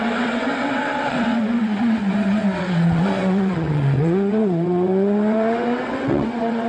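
Skoda Fabia S2000 rally car's naturally aspirated 2.0-litre four-cylinder engine at high revs. It dips in pitch, lowest about three to four seconds in, as the car slows through the bend, then climbs steadily as it accelerates away, with a few short sharp cracks.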